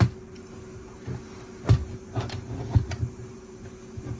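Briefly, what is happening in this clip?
Plastic Lego bricks being handled and pressed together.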